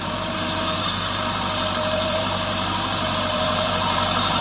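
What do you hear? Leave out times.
Massey Ferguson 385's four-cylinder diesel engine running steadily under load as the tractor pulls a seven-tine chisel cultivator through the soil.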